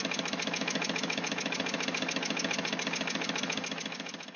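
Large home-built Stirling engine running at about 425 rpm, its linkages and drive giving a fast, steady mechanical clatter of evenly spaced knocks. The noise is louder than it should be: several parts need beefing up and the flywheel needs finer balancing. The sound fades out near the end.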